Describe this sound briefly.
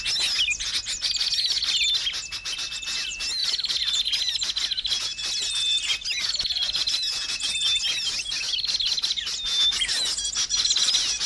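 Bird-lure recording of agitated, noisy sooty-headed bulbuls (kutilang) mixed with the chatter of small birds.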